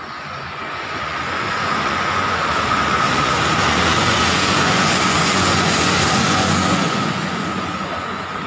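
A small flatbed truck and a scooter driving past, the engine and tyre noise swelling to a peak midway and fading away near the end.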